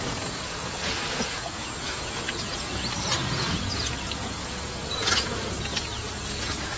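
Steady high-pitched drone of insects in the bush, low and even, with a few faint ticks and rustles.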